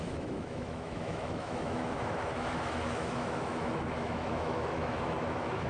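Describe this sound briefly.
Airbus A330-200 twin jet engines at takeoff thrust as the airliner rolls, lifts off and climbs away.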